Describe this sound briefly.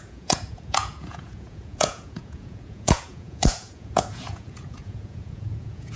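Green slime being stretched, folded and poked against a wooden tabletop, giving a scattered run of sharp pops and clicks (its poking sounds), some single and some in quick clusters.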